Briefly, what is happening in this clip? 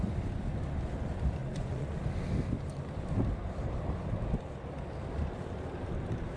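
Wind buffeting the microphone of a chest-mounted camera on a moving bicycle: a steady low rumble.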